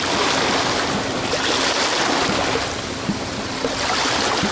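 Water ambience: an even rushing wash that swells and ebbs, with scattered small bubbling blips.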